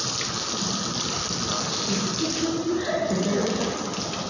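Tap water running steadily and splashing over hands and face during wudu, the washing before prayer.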